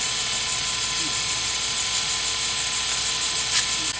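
Lathe running steadily, spinning a resin pen blank on its mandrel, with a steady motor hum and hiss and nothing cutting or sanding it.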